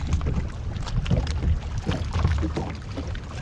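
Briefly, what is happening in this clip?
Wind rumble and small waves lapping against a fishing boat's hull, with scattered short knocks and clicks on deck.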